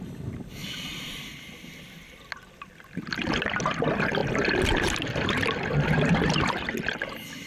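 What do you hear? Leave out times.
Scuba diver breathing through a regulator underwater.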